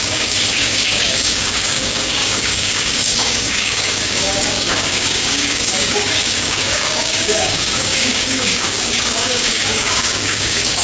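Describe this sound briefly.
Steady rain, a soft even hiss with faint pattering drips, broken by a few sharp clicks.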